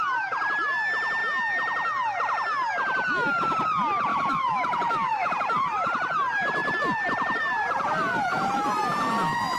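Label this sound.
siren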